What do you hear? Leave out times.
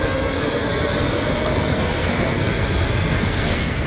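Electric go-kart motor whining, its pitch sliding down and back up with speed through the corners, over rumble from the kart.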